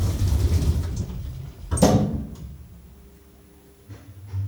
Sound effects > Other mechanisms, engines, machines
MACHElev Opening-Closing-Close Up GILLE DüSSELDORF Zoom H3VR 2025-11-27 BFormat 1.1 16
Ambisonics Field Recording converted to B-Format. Information about Microphone and Recording Location in the title.
3D, ambisonics, binaural, elevator, spatial